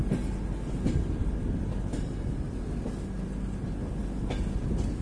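Express passenger train running, heard from aboard a coach: a steady rumble of wheels on rail with irregular sharp clacks as the wheels cross track joints.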